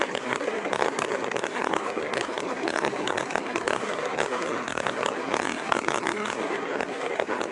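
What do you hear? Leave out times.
Aerial fireworks bursting: a dense, continuous run of rapid pops and crackles that never lets up.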